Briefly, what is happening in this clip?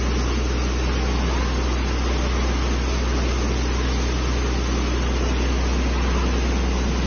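Boat engine running steadily under way, heard from on board: a constant low drone that holds the same pitch and loudness throughout.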